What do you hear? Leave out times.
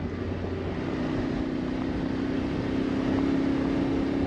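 Adventure motorcycle engine running under way on a gravel track.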